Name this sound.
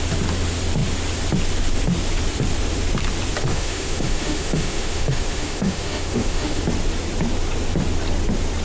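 footsteps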